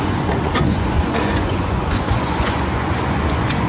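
Skoda Fabia hatchback tailgate being unlatched and opened: one sharp click-knock from the latch releasing about a second in, then a smaller tick near the end, over a steady low rumble.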